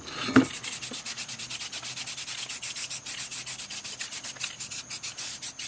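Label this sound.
spray paint can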